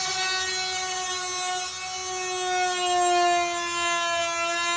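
Corded oscillating multi-tool running steadily with a high-pitched buzz as its blade cuts into the bottom of a wooden door jamb, undercutting it so tile can slide beneath. Its pitch drops slightly about three seconds in.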